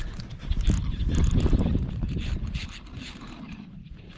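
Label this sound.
fishing reel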